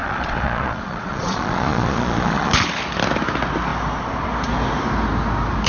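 Two shotgun shots at clay targets on a trap range, about three seconds apart, each a sharp crack with a short echo.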